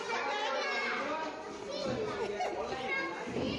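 A group of children chattering and calling out at once, with many high voices overlapping.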